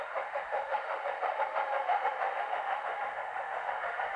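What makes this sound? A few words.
model train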